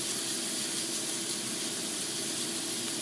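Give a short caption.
Chopped beets, carrots and onions frying in olive oil in a skillet: a steady sizzling hiss, with a few light knocks.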